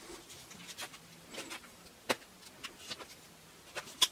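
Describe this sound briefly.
Wooden canvas keys clicking and tapping against the stretcher-bar frame as they are worked into the corner slots of a stretched canvas.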